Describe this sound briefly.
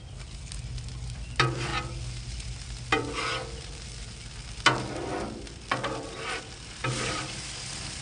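Apples in syrup sizzling on a hot steel flat-top griddle, with a metal spatula scraping and tapping the griddle surface as the apples are turned and folded over.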